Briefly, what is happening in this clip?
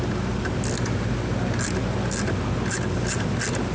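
Small hand ratchet with a 10 mm socket clicking as it loosens the battery post nut on a fuse plate.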